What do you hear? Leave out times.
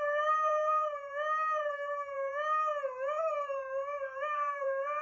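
Husky howling.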